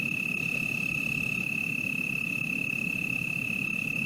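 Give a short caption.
A steady high-pitched tone that holds without a break or change in pitch, over a low, even rushing noise.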